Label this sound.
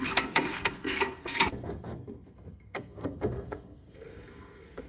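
ratchet wrench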